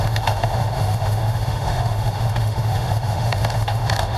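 Steady low wind rumble and road noise on the microphone of a camera moving along a road, with a few faint clicks.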